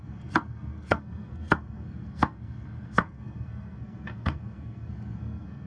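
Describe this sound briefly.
Kitchen knife chopping small cucumbers into dice on a wooden cutting board.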